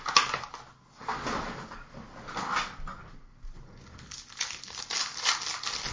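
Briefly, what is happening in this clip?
Hockey card pack wrappers being torn open and crinkled, with cards being slid and shuffled in hand, in irregular bursts of rustling with short pauses.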